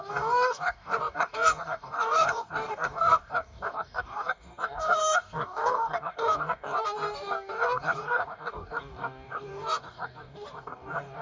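A flock of geese honking incessantly, many calls overlapping without a break, until the sound cuts off suddenly at the end.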